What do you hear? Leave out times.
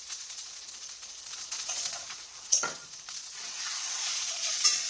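Rib steak and sliced garlic sizzling on high heat in a cast-iron skillet, a steady hiss with scattered pops.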